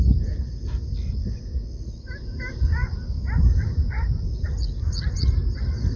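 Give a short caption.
Wind buffeting the microphone in uneven gusts, with birds chirping in short runs of calls and a steady high insect drone underneath.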